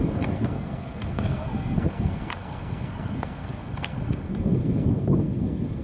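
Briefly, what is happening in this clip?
Outdoor baseball catching drills.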